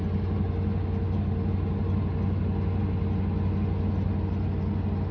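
Truck engine running steadily at cruising speed, heard from inside the cab, with a low even hum and a fast regular pulse under tyre and road noise. The lowest part of the hum drops away about half a second before the end.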